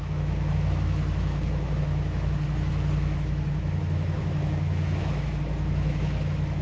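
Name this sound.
boat engine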